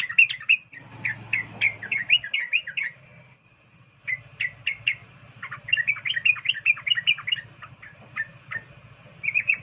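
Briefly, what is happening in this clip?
Female yellow-vented bulbul (trucukan) calling.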